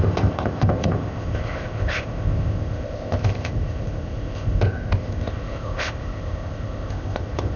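Metal spatulas clicking and scraping on a large iron griddle as okonomiyaki are flipped and pressed, a sharp tap every second or so at irregular intervals, over a steady low hum.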